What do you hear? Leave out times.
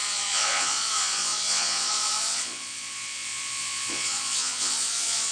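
Handheld power grinder working on steel car bodywork in several long bursts, its pitch wavering under load.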